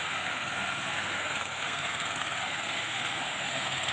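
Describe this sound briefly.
Engine of a BCS walk-behind self-propelled reaper running steadily under load while the machine cuts standing wheat.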